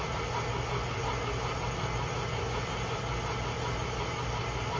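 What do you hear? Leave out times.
Milling machine spindle turning a boring head as it cuts out the bore of a Mopar 440 connecting rod to take a bushing: a steady machine hum with the cutter working.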